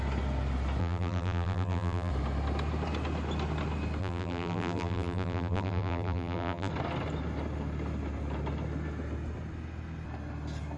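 Tracked heavy-equipment diesel engine running steadily with a deep, even hum, and a few faint clicks over it.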